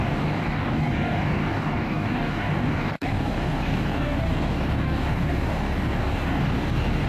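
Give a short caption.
Diesel engines of parked fire trucks idling, a steady low rumble.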